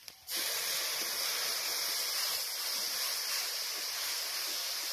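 Loud, steady sizzle of a spice masala frying in hot oil in a kadai as a little water is added and it is stirred. It starts suddenly about half a second in and cuts off near the end.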